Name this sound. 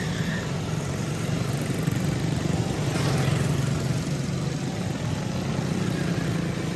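race car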